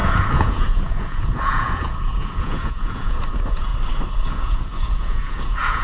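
Wind buffeting a body-worn camera's microphone as a rider skis downhill on short snowblades, with three short scraping swishes of the ski edges on groomed snow.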